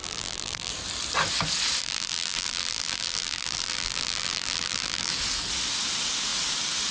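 Mushrooms and rosemary sizzling as they fry in a hot sauté pan, with the pan tossed over the flame. A brief sliding sound comes about a second in, and the sizzle grows louder just after it.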